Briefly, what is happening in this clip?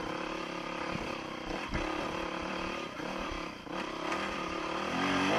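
Dirt bike engine running at constantly changing revs on trail, broken by several sharp knocks and clatters.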